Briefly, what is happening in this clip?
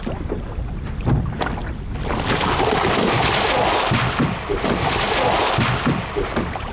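A hooked giant arapaima being fought from a canoe: a few knocks on the canoe hull early on.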